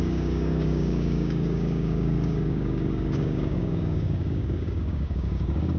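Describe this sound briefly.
Polaris RZR Turbo side-by-side engine running under way on a dirt trail, its pitch rising and falling with the throttle.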